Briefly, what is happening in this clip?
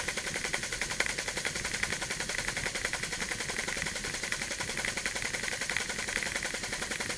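Helicopter in flight heard from on board.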